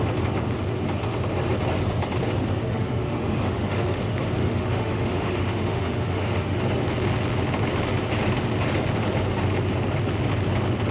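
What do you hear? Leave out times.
Locomotive running at speed along the track, heard from its front end as a steady loud rumble.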